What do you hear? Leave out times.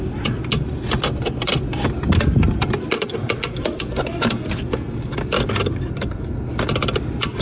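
Small metallic clicks and clinks of hand tools and contactor parts being handled while the wires are moved over one by one to a replacement contactor on a Frymaster fryer.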